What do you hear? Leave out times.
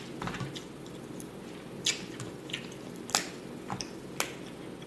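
Cooked crab leg shells being cracked and snapped apart by hand as the meat is picked out, in scattered sharp cracks and clicks with short quiet gaps between them.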